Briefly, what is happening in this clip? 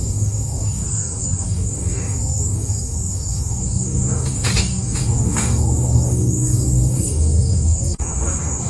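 Steady high-pitched insect chirring, crickets or cicadas, over low outdoor rumble.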